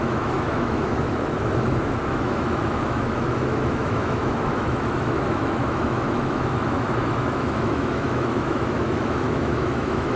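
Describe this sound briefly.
Cabin noise of a Trolza-5265.00 Megapolis trolleybus in motion: a steady rumble and rattle from the tyres, body and electric drive.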